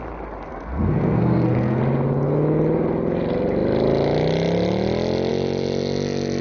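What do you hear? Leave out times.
Mercedes-AMG C63's V8 engine revving hard as the car accelerates away sliding sideways on ice.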